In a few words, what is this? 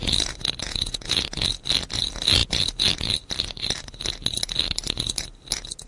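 scratching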